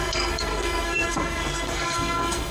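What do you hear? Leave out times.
A steady, held pitched tone with many overtones that runs unchanged.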